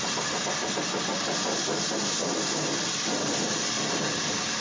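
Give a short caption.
Case steam traction engine running under load as it drives up a steep dirt pile, with steam hissing.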